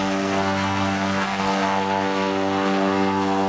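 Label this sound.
propeller aircraft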